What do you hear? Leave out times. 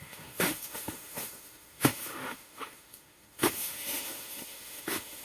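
Long-handled oil palm harvesting chisel (Bidor dodos) chopping into the crown of a low oil palm.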